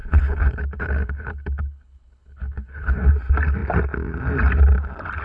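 Kayak paddle strokes: the blade splashes and drips as it dips and pulls through the water, with many small splashes and knocks over a pulsing low rumble. A brief lull comes about one and a half seconds in.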